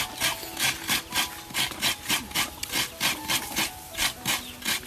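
Taro tuber scraped back and forth against an iron blade to peel off its skin, in quick, even rasping strokes.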